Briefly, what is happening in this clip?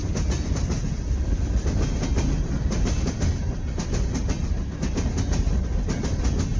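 Freight train cars rolling past close by, the wheels clicking over rail joints in regular clusters as each car's trucks go by, over a steady rumble.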